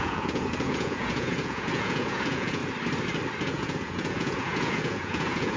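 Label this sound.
passenger train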